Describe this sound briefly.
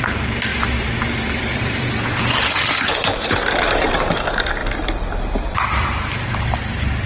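A car tire slowly rolling onto brittle objects and crushing them: clusters of cracking and crunching over the low, steady run of the car's engine.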